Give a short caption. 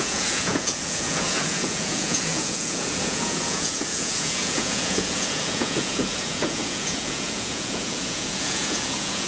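Steam train running close alongside: GWR Manor-class 4-6-0 No. 7820 hissing steam while its wheels and coaches knock and clatter over the rails.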